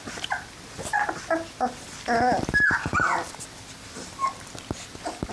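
Young puppies squeaking and whimpering while suckling from their standing mother: a run of short, high squeaks that bunch up and get loudest around two and a half seconds in, then a few faint ones.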